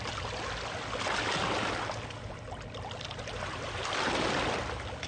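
A hooked fish splashing and thrashing at the water surface as it is fought on the line. The splashing swells twice, about a second in and again around four seconds in.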